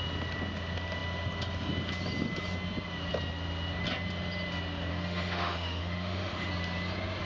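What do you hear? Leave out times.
Grapple truck's engine and hydraulic crane running steadily, with a high, steady whine over a low hum and a few faint knocks as the grapple handles debris.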